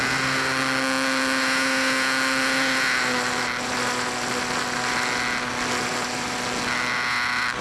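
Electric motor and propeller of an E-flite Apprentice RC trainer plane, heard from a camera on board: a steady humming whine at cruise power, its pitch dipping slightly about three and a half seconds in.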